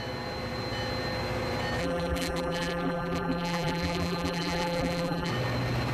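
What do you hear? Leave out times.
EMD F40PH diesel-electric locomotive departing with a commuter train.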